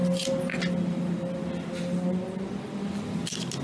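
Light clicks and taps from fingers and nails handling makeup: a few in the first second, then a quick run of about four clicks near the end, over a faint steady low hum.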